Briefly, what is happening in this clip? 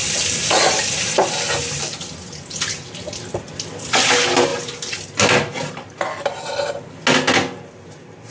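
Food-prep handling: plastic-gloved hands folding blanched cabbage leaves and a metal spoon knocking and scraping minced filling onto a leaf.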